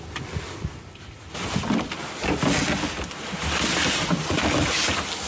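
Rustling and light knocks of someone moving about in a padded jacket, with a few faint clicks at first and louder from about one and a half seconds in; it cuts off suddenly near the end.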